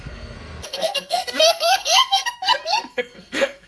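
A small child's hearty laughter, a quick run of high-pitched laughs starting about a second in and cutting off abruptly near the end, from an edited-in clip of a laughing toddler.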